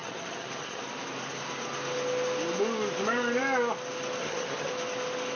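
AC Infinity Airlift T16 shutter exhaust fan running with its automatic shutters open, a steady rushing whir over a low hum. A steady higher tone joins about one and a half seconds in, and the sound cuts off suddenly near the end.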